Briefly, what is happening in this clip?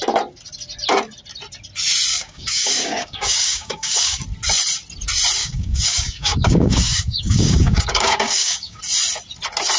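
Broom sweeping over a concrete drying pad in quick repeated strokes, brushing scattered dried palay (unhusked rice grain) into a dustpan.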